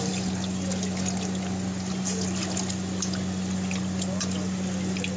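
Water pouring from a plastic bottle into a pot of raw chicken pieces as a hand rubs and washes the meat, with a few short sharp clicks. A steady low hum runs underneath.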